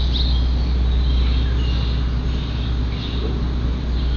埔里鎮桃米里, Nantou County - Birdsong
Birdsong
Binaural recordings
Sony PCM D100+ Soundman OKM II
Puli Township, Nantou County, Taiwan, 29 April 2015